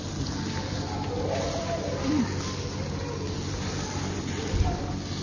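Minced-meat kebabs sizzling steadily as they brown and cook.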